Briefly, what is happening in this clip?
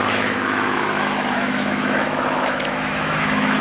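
Supermarine Spitfire's piston engine and propeller as the fighter flies past, the engine note dropping in pitch early on.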